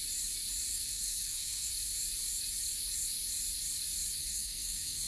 Beitou, Taipei - Cicadas
Cicadas, Frogs calling, Sony PCM D50 + Soundman OKM II
北投區, 台北市 (Taipei City), 中華民國, 22 June 2012